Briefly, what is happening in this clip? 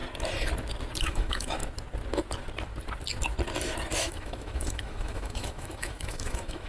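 Close-miked eating: chewing and biting Bali-spiced chicken feet and rice.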